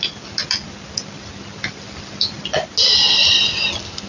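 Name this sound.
floss cards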